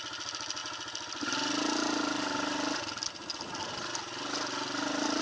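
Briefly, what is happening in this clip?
Off-road motorcycle engine being ridden along a trail, its pitch rising and falling again and again as the throttle opens and closes, over a steady rushing noise and scattered rattles and clicks.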